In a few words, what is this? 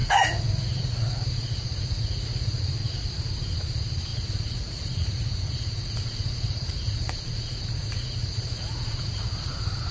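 junglefowl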